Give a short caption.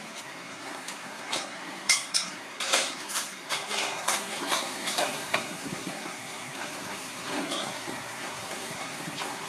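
Scattered knocks and clicks of a kitchen knife striking a white cutting board as raw lobster meat is cut apart, over steady background noise.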